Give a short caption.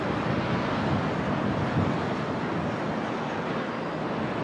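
Steady distant rumble of lorry traffic: the engines and tyres of articulated lorries heard from far off, an even noise with no single event standing out.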